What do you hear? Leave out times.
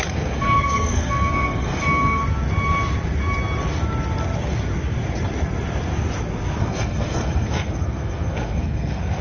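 Steady low rumble of wind buffeting the microphone.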